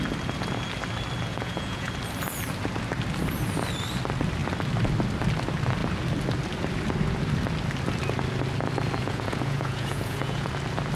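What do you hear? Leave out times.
Heavy rain falling steadily on forest leaves, a dense even patter of drops.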